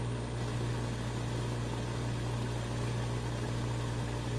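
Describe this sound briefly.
A steady low machine hum that does not change, with a faint even hiss over it.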